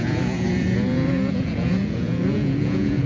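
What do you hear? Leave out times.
Several off-road dirt bike engines racing on a dirt course, revving up and down through the gears as the bikes pass, their pitches overlapping and rising and falling.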